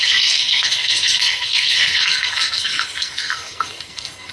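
Liquid mixture poured into hot oil in a pan, frying with a steady sizzle and many small crackles that die away near the end.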